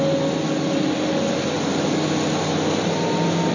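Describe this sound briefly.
Komatsu PC400 excavator's diesel engine running under load as the boom and bucket work, its pitch stepping up and down.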